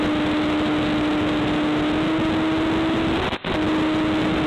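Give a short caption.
Loud hiss of an FPV model aircraft's analog video-link audio, carrying a steady whine from its electric motor and propeller.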